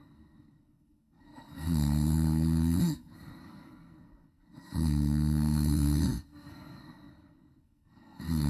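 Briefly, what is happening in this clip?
A person snoring loudly and rhythmically.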